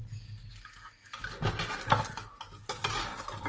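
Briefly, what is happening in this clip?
A utensil scraping and clinking against a baking tray and a ceramic plate as a piece of banitsa is cut loose and lifted out.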